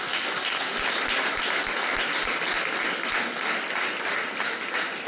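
Audience applauding: a dense patter of many hands clapping that fades out near the end. Through the middle runs a steady beat of louder low thumps about three a second.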